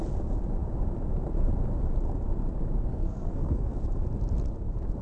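Loud, steady wind buffeting the microphone on a DN iceboat sailing at speed over smooth ice, heard as a dense low rumble.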